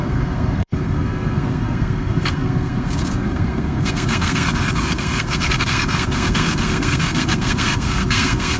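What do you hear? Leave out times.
Airbrush spraying paint.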